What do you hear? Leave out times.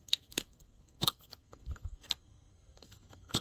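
Close handling sounds of cosmetics over a glass bowl.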